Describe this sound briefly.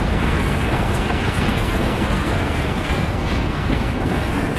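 Freight train boxcars rolling slowly past, with a steady rumble of steel wheels on rail.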